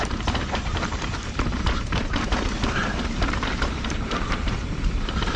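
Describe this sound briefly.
Mountain bike riding downhill over rough, muddy ground: steady wind rumble on the microphone, with a constant clatter of knocks and rattles from the bike and tyres over bumps.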